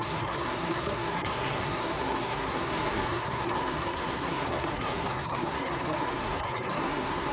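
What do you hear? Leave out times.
Steady industrial machinery noise in a paper-converting hall: an even mechanical hiss with several steady hums and a higher whine, unchanging.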